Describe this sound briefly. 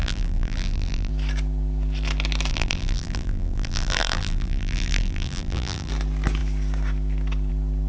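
Paper pages of a CD lyrics booklet being handled and turned.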